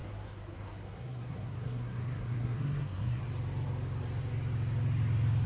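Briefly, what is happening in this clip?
A motor vehicle's engine passing by.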